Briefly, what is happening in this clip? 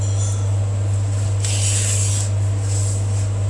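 A steady low hum.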